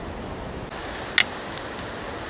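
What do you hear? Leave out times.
Dry sticks of fatwood snapped by hand.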